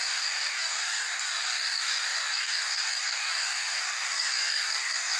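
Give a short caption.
Insects chirping.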